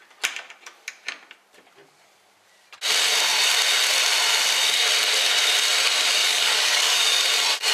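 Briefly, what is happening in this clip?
Clicks, knocks and a short rattle as the parts are handled and the cabinet door latched.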